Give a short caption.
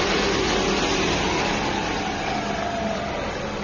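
A vehicle running at speed: a loud, steady rush of noise with a whine whose pitch rises.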